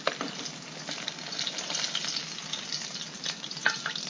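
Hot oil sizzling and crackling around a whole fish frying in a stainless steel pot, with many small pops. Near the end a metal spatula clicks and scrapes against the pot as the fish is lifted out of the oil.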